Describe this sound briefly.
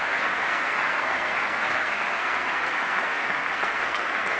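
A large audience applauding.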